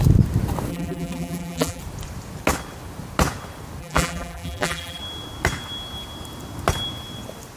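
A forked wooden stake being hammered into the ground: seven sharp knocks, roughly one a second.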